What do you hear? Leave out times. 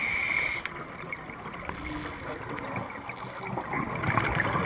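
Underwater sound of scuba regulators.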